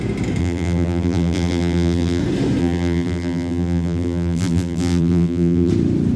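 A motor vehicle's engine running steadily, road traffic noise, with a few short clicks about four and a half seconds in.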